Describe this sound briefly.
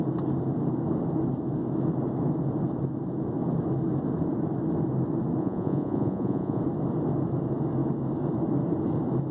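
Steady cabin noise of a Boeing 737-800 in flight: a deep, even rumble of engines and airflow heard from a seat over the wing.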